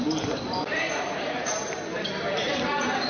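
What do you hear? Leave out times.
Indistinct voices of players and coaches echoing in a large gymnasium, with a basketball bouncing on the hardwood floor.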